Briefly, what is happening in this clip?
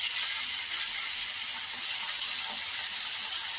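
Skewered mutton boti kababs frying in oil on a flat griddle over a medium flame, giving a steady, even sizzle.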